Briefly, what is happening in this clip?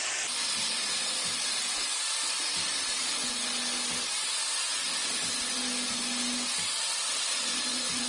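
Handheld angle grinder starting up and spinning free.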